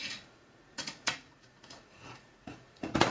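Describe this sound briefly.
Irregular clicks and clinks of small steel M5 screws and T-slot nuts being handled, and a hand screwdriver driving screws into the printed corner brackets of an aluminum-extrusion frame.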